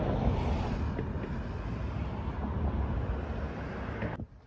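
Wind buffeting the microphone: a steady low noise. It cuts off suddenly a little over three and a half seconds in, leaving a quieter background with faint clicks.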